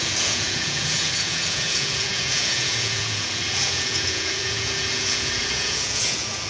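Steady rumble and hiss of theme-park ride machinery.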